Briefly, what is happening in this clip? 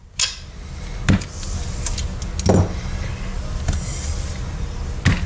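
Cordless drill-driver running a bolt into a steel pedal bracket.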